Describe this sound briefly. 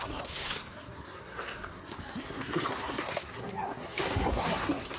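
A paddle dipping and pulling through sea water beside a stand-up paddleboard, with small splashes and water lapping at the board.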